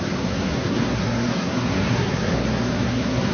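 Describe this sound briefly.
Cessna 182A Skylane's six-cylinder Continental O-470 engine and propeller running steadily with an even, low drone.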